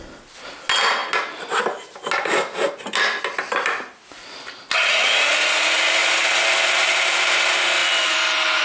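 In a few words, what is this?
bandsaw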